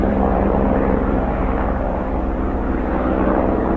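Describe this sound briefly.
Helicopter in flight.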